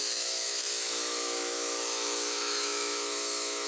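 Corded electric pet clippers running steadily with one even tone while clipping a puppy's coat.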